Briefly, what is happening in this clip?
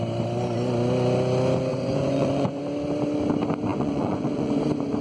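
An engine running.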